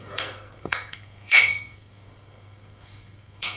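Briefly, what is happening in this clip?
Metal spoon clinking against a small glass bowl while scooping out ghee: about a dozen short, sharp taps in two bunches.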